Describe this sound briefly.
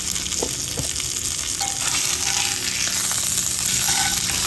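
Seasoned steak sizzling in oil in a cast-iron skillet on a camp stove.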